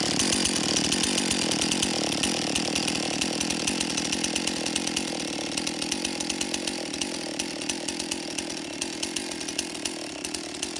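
Husqvarna 51 two-stroke chainsaw engine running steadily with no revving, slowly getting a little quieter.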